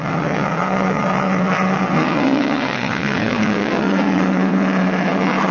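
A motor vehicle's engine running close by, a loud steady low hum whose pitch slides a little up and down. It starts abruptly about a third of half a second in.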